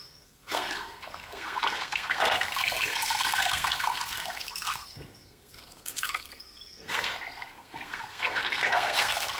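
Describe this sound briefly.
Water dripping and splashing faintly as washed, cut catfish pieces are lifted by hand from a bowl of water and piled wet onto a steel plate, in two longer spells.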